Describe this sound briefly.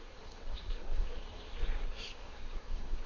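Honeybees buzzing around an open two-frame nucleus colony as a frame crowded with bees is lifted out for inspection, with a steady low rumble underneath.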